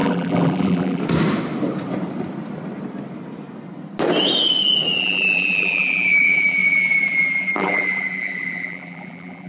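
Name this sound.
fireworks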